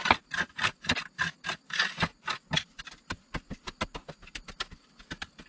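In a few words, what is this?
digging tool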